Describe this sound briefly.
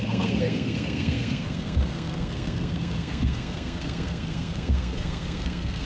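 Camper van cabin noise while driving on a wet, snowy road.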